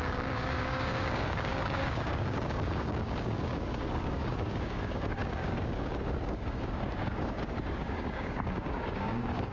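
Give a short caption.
Turbocharged Nissan SR20DET four-cylinder in a drag car running hard down the strip, its revs climbing and dropping with each gear change.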